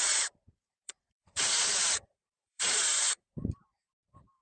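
Ratchet wrench with a socket on an extension spinning the nuts off the oil strainer cover plate studs of an air-cooled VW engine: three short bursts of fast ratcheting, about half a second each.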